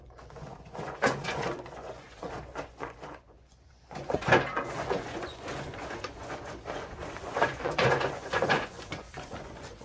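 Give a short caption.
Bark mulch being unloaded from a pickup bed: a shovel scrapes through the bark and along the bed, with irregular knocks and thumps.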